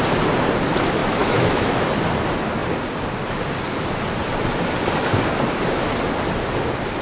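Sea water washing in a steady, even rush of waves.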